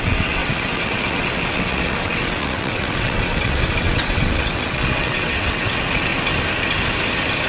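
KiHa 58-series diesel railcar train rolling slowly into a station and coming to a stop, its diesel engines running with a steady rumble. A faint high squeal rises around the moment it stops.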